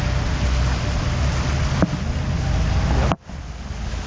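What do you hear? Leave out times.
Wind buffeting the microphone over the steady low rumble of a tour boat under way, with lake waves washing against the hull. The sound drops out abruptly for an instant a few times.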